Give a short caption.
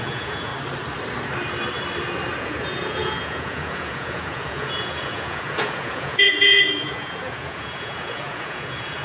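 Motor traffic wading through floodwater: a steady wash of engines and water, with short horn toots here and there.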